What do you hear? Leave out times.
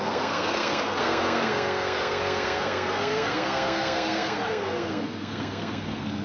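Drag-racing vehicle engine revving.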